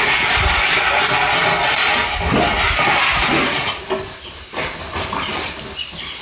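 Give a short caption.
Chickens clucking and flapping among rustling and knocking noises.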